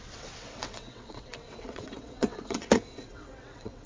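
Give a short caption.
Plastic clicks and knocks from handling and plugging in an in-car accessory charger.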